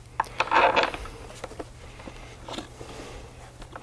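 Hands fitting an M6 bolt and spacer through a metal tank bracket: scattered small clicks and a brief scrape that ends in a sharp click about a second in, then only a few faint ticks.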